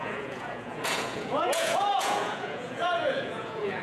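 A fast exchange with steel training longswords: two sharp strikes about half a second apart near the middle, with shouts over and just after them.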